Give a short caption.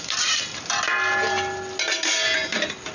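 Stainless steel ladle and pots clanking and scraping.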